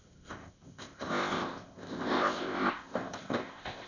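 The zipper of a plaid picnic bag being drawn open in two long pulls, followed by a few small clicks.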